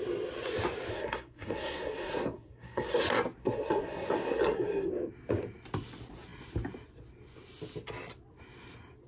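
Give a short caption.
A wet wipe rubbing and scrubbing over a rotary telephone's body, cords and dial, with irregular clicks and knocks from the parts and cords being handled.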